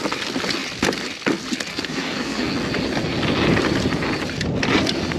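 Mountain bike riding fast down a dirt trail: a steady rush of tyre and wind noise, broken by sharp knocks and rattles as the bike hits bumps, the two loudest about half a second in and half a second later.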